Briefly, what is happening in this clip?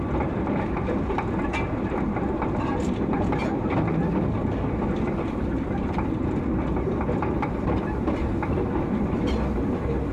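2 ft narrow-gauge steam train running along the line: a steady rumble of wheels and carriages, with irregular clicks and knocks from the rails.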